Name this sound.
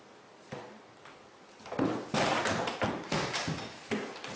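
door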